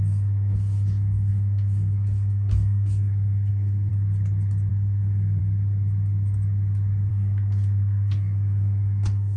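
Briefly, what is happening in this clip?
A steady low hum.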